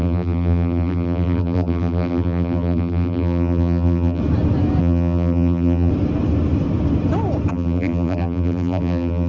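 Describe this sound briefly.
Steady, loud airliner cabin noise: the low, even sound of the jet engines and air rushing past the fuselage, with passengers' voices faintly in the background.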